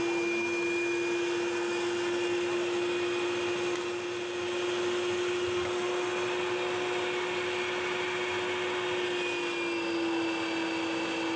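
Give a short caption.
Electric meat grinder motor running steadily while it pushes food out through the grinding plate.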